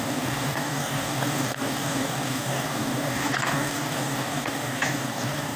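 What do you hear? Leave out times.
A honeybee colony buzzing in a steady low hum as its comb is cut away, with a few short sharp clicks and taps scattered through it.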